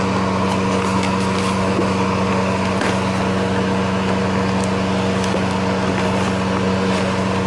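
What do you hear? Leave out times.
A steady electrical hum with a faint hiss.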